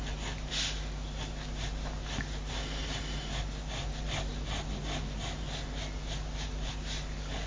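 Graphite pencil scratching on paper in a quick run of short strokes, about three or four a second, as a line is sketched, over a steady low hum.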